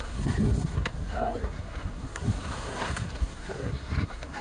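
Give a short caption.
Indistinct voices talking outdoors.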